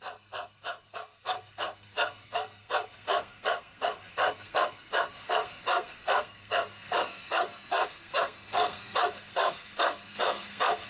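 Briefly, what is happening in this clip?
HO-scale model 0-8-0 steam locomotive's sound-system chuffing, a steady train of hissing steam puffs.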